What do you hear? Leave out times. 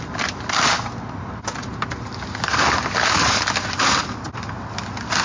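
Cardboard boxes of bagged grass seed being handled.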